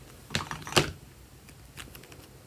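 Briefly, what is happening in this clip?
Thin plastic tray mold crinkling and crackling as blocks of soft modelling clay are peeled and popped out of it by hand, in irregular spells of crackles with quieter pauses between.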